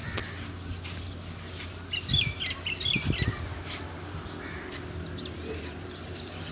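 Small birds chirping, with a quick run of short high chirps about two seconds in, over a few dull low thumps.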